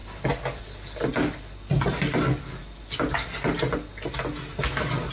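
Irregular knocks and light clatter of raw chicken pieces being handled and put into a cooking pot, the sharpest knocks about a second and a half and one and a half seconds in.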